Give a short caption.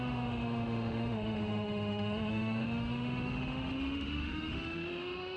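High-revving sport bike engine heard from on board at speed.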